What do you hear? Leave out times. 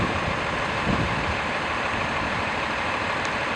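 Steady hum of idling vehicle engines.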